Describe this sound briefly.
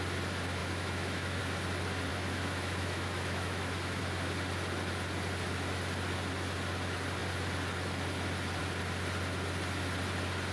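Truck-mounted borewell drilling rig running steadily while drilling, its engine and air compressor giving a loud, unchanging low drone.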